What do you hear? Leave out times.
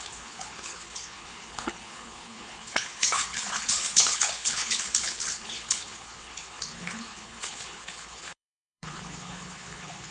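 Hands splashing water in a plastic basin while a baby macaque is bathed.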